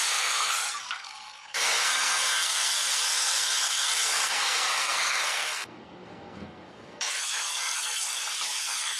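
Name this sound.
circular saw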